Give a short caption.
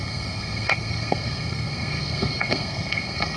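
A few scattered sharp knocks and clicks from a soil sample being dug by hand and a cardboard box being set down on dry, stubbly ground.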